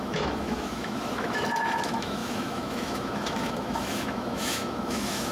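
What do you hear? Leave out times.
Chopped onion, celery and carrot sizzling in hot oil in a pot as they are scraped in to sauté, with a few sharp knocks of a wooden cutting board against the pot.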